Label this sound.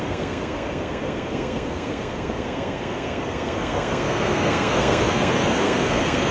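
ocean surf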